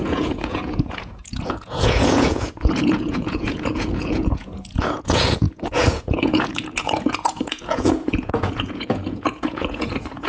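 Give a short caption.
Close-miked chewing and biting of spicy braised pork ribs with rice cakes and mushrooms: a steady run of small crunches and mouth clicks, with a few louder bites along the way.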